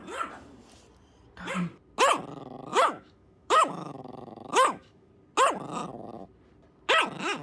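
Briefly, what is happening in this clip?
A dog barking and growling.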